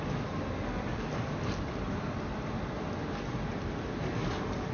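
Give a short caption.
Steady harbour ambience by a berthed container ship: a low rumble and hiss, with faint brief splashes of water lapping now and then.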